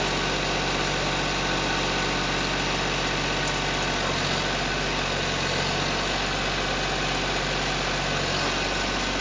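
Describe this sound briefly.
Compact farm tractor's engine idling steadily.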